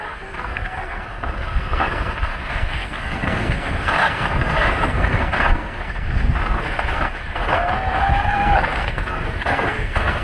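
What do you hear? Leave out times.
Skis scraping and chattering over firm snow at speed, with wind buffeting the microphone as a steady low rumble.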